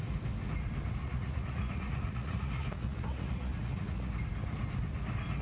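Steam train running on the track: a steady heavy rumble with a light, continuous clatter of wheels on the rails.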